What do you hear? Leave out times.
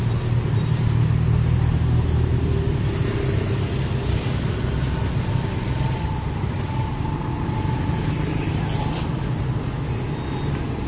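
Street traffic: motor scooters and cars passing on a paved road, their engines swelling and fading as each goes by.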